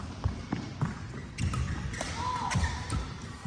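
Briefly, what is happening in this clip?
Badminton doubles play on an indoor court: irregular sharp hits and thudding footfalls.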